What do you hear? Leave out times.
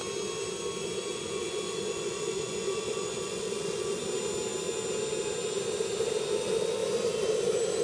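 JetCat P160 model jet turbine starting up: a whine of several tones that climbs steadily in pitch and grows much louder as the turbine spools up.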